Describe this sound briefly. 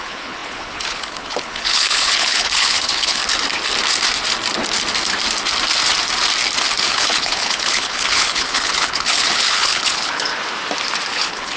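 Stiff brown paper crinkling and rustling as it is wrapped around a whole goat carcass and tied with string.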